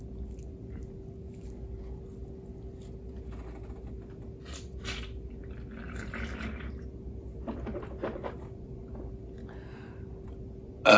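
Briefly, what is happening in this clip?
A man drinking from a beer can.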